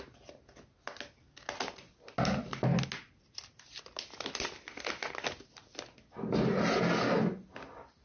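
Plastic packaging crinkling and rustling in irregular handfuls as hands unwrap a purchase, with a longer stretch of crinkling lasting about a second near the end.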